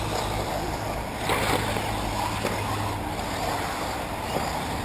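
Steady rushing outdoor noise of wind and 1/8-scale electric RC buggies running on an off-road track, with a few short clicks between about one and a half and three seconds in, the sharpest near the three-second mark.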